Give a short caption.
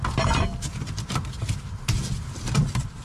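Short runs of a cordless impact driver backing out the screws of the shifter boot retainers on a truck's sheet-metal floor, among many clinks, knocks and scrapes of screws, tools and the metal rings being handled.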